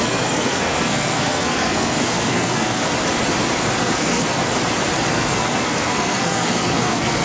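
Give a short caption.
Steady, even hiss of equipment fans and air handling, with a few faint steady tones in it.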